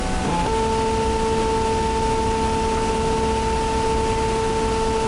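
Printer running as it prints and feeds the sheet out, its motor giving a steady, faint whine at one pitch. The pitch steps to a new note just after the start.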